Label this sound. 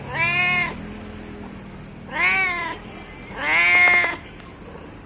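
cat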